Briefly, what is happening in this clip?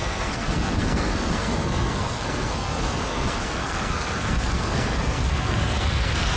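Thunderstorm: steady rain hissing.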